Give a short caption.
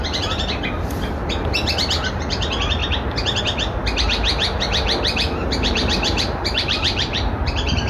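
Australian magpies calling.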